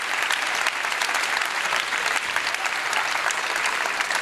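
Church audience applauding, many hands clapping at once at a steady, loud level.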